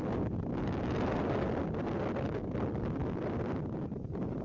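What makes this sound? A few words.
wind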